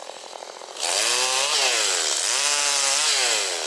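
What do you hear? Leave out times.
Two-stroke chainsaw cutting through a fallen birch trunk. It revs up and down a few times.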